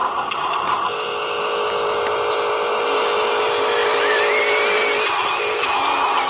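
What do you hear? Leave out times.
Electric motors of a toy-scale Huina RC dump truck and RC excavator whining steadily.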